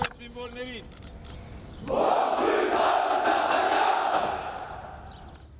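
A formation of soldiers shouting a greeting in unison, answering the president. The long loud shout starts about one and a half seconds in, after a single man's drawn-out call, and dies away over the last seconds.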